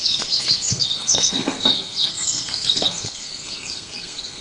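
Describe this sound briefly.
Small birds chirping in many quick, high, downward-sliding notes, with a few dull knocks from dough being handled and set down on a wooden table.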